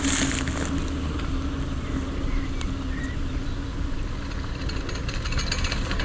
Morasko, Krakowiakow i Gorali road - break during a bike trip
taking a break during a bike trip on a field road leading to the back of the municipal landfill. very mellow, hot afternoon. rural area ambience. having a snack do some sounds of chewing can be heard. three bikers swooshing by.
Poznań, Poland, 24 May, 13:06